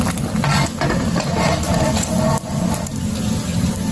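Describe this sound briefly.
An egg frying in hot oil in a wok, sizzling and crackling over a steady low hum.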